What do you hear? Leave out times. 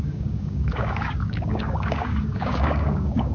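Shallow muddy water splashing and sloshing in irregular bursts as a person wades through it and gropes in the mud by hand, over a steady low rumble.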